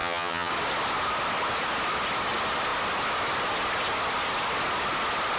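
Rain falling steadily, a loud, dense, even hiss with no breaks.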